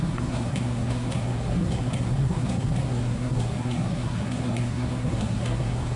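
Computer mouse clicking, short sharp clicks at an uneven pace of about two a second, over a steady low electrical hum.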